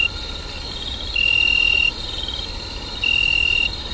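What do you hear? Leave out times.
Chorus of calling animals, insect-like.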